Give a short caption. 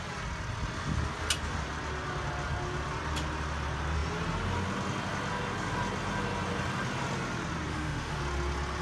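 Case IH Farmall 55A compact tractor's diesel engine running while the tractor moves and works its front loader. The engine speed rises and falls.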